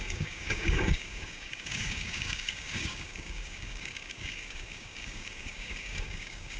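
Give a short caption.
Dog sled runners hissing and scraping steadily over snow as the husky team pulls the sled along, with scattered knocks as the sled jolts over bumps.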